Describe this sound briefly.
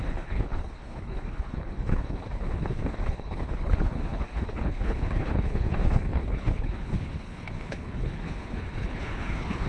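Wind buffeting the microphone of a bicycle-mounted camera while riding, a dense low rush mixed with road noise.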